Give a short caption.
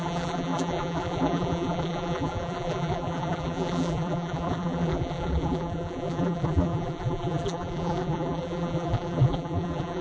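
Steady engine hum and road noise of a vehicle driving slowly along a rough road, heard from inside it.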